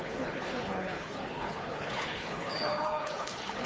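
Indistinct chatter of many voices echoing in a large hall. Near the end come a held steady tone and a few sharp clicks.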